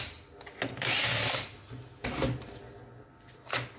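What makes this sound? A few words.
cordless drill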